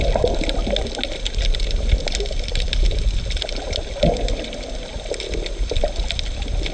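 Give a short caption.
Muffled underwater sound through a camera's waterproof housing: water sloshing and rushing in uneven swells, with faint scattered crackling clicks.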